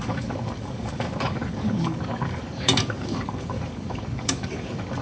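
A pot of fish in coconut milk bubbling at a simmer while a metal ladle stirs it, with two sharp clicks about two and a half and four seconds in.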